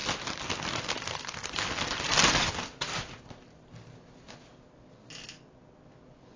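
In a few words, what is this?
packaging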